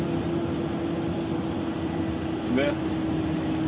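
Truck engine running at low speed, heard from inside the cab as a steady low drone with a steady hum over it.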